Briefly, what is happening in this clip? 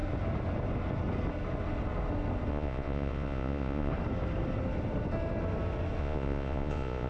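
Steady, loud rumble of road and wind noise from a vehicle travelling along a highway.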